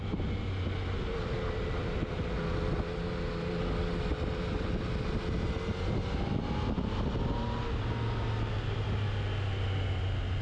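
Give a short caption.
Yamaha XSR900's inline-three engine through its stock exhaust, rising and falling in pitch again and again as the bike accelerates and rolls off, over a steady rush of riding wind.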